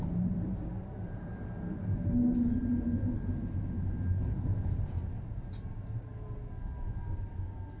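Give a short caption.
Tram rolling on its rails, heard from inside the cab: a low rumble that fades as it slows.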